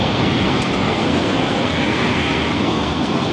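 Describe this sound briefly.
Surf breaking on a sandy beach: a steady wash of waves, slowly growing a little quieter.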